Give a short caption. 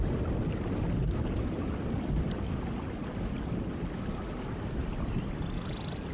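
Nature-sound background track.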